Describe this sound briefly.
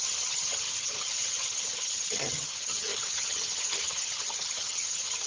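Peanut rempeyek crackers deep-frying in hot oil in a stainless steel wok, a steady sizzle. A metal spatula scrapes and taps against the wok a few times as it turns the crackers.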